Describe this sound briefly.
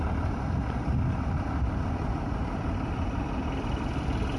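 Vehicle engines idling in traffic stopped beside the elephant, a large bus among them.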